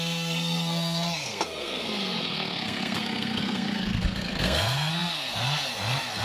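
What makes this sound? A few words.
chainsaw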